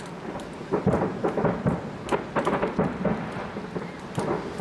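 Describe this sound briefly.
Aerial firework shells exploding one after another, a dense run of bangs and crackles with a rumble rolling between them.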